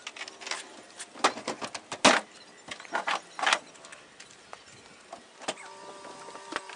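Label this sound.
tonneau cover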